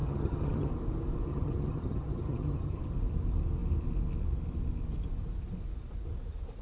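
Steady low rumble of a moving car heard from inside the cabin: tyre and road noise with the engine running underneath.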